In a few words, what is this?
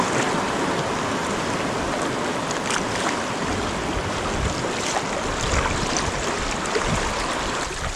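river water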